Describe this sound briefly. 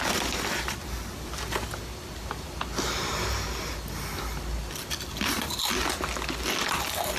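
A person biting and chewing ridged Ruffles Double Crunch Hot Wings potato chips.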